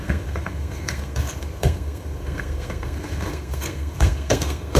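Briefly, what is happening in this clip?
A plastic dough scraper cutting through bread dough and knocking on the countertop as dough pieces are set down: faint scattered taps.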